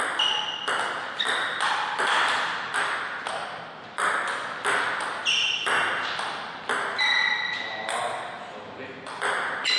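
Celluloid-type table tennis ball clicking off rubber paddles and the tabletop in a rally, about two or three hits a second with a brief pause midway. Some hits leave a short ringing ping, with a slight echo after each.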